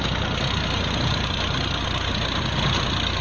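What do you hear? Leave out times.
Sonalika DI-35 RX Sikander tractor's three-cylinder diesel engine running steadily under load as its tyres churn through mud and water, with the splash and spatter of the thrown mud.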